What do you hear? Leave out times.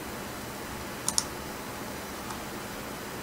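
Three faint, sharp double clicks over quiet room tone.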